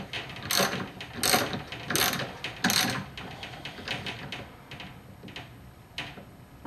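Hand socket ratchet clicking in short strokes, about one every two-thirds of a second, as it snugs the nut on the top mount of a rear shock absorber's shaft. The strokes grow fainter and sparser in the second half as the nut is brought just tight, short of crushing the mount.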